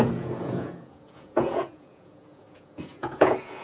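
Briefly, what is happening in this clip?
A drill boring into wood in a series of harsh, noisy bursts.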